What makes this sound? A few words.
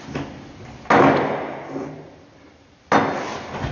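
metal square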